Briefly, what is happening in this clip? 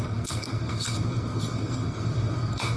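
Close-up eating sounds of boiled blue crab: scattered sharp clicks and smacks as the crab is picked apart by hand and sucked from the shell.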